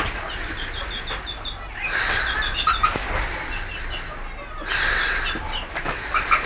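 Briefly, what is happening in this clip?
Chickens clucking.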